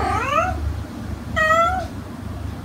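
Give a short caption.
Tortoiseshell mother cat calling to her kittens through a closed door.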